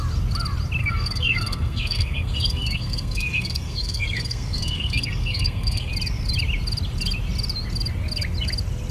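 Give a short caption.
A flock of birds calling with many short, quick calls over a steady low rumble.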